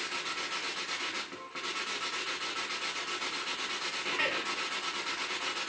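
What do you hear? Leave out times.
Spirit box sweeping through radio stations: loud, steady hiss of radio static with a rapid choppy flutter.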